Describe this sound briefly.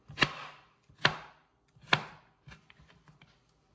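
Kitchen knife chopping carrots on a cutting board: a string of sharp, irregularly spaced knocks as the blade strikes the board.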